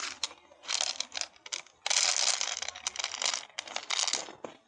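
Plastic packet crinkling as dry cat food is shaken out of it onto a plastic plate, in several rustling goes, the longest starting about two seconds in.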